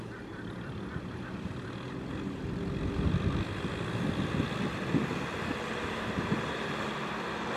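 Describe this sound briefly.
Kubota M6040 tractor's diesel engine running under load while its rear rotary tiller churns through wet paddy mud.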